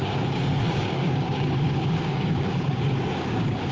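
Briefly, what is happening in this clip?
Loud, steady din of a rally crowd packing a street, with a low engine rumble from a vehicle moving through it.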